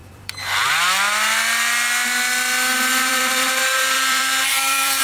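Milwaukee M12 cordless oscillating multi-tool switched on with a click, spinning up to a steady high whine and cutting into an RV baggage door, then winding down near the end.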